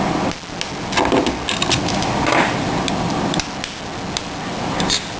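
Irregular small clicks and scrapes of metal and plastic as a small screwdriver pries the back metal casing off a Creative Zen Micro MP3 player and the opened player is handled, with a bunch of clicks about a second in and another near the middle.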